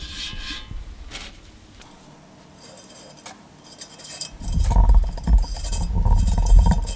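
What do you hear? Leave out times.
Pine needles rustling and scratching as they are pushed into wire wrapped around a glass vase, with many small clicks and light clinks against the glass.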